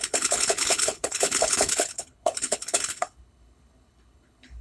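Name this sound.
measuring cup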